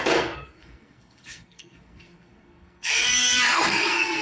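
A couple of knocks, then an electric stick blender is switched on about three seconds in and runs steadily, grinding peanut paste with honey for amlou in a plastic bucket.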